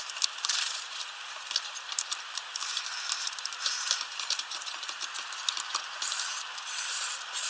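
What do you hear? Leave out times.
Small birds, a great tit and a bullfinch, pecking at sunflower seeds on a feeder. The sound is faint, irregular sharp taps and clicks of beaks on seeds and the wooden perch, with short rustling of husks.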